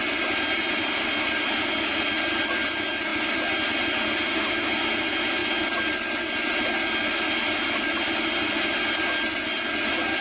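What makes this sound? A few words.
CNC router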